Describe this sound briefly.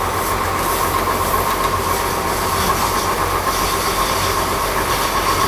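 Light-rail train car running, heard from inside the car.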